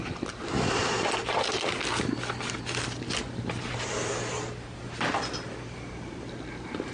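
Sticker sheets and paper being handled and sorted through: rustling with small clicks, busiest in the first half, and one sharp click about five seconds in.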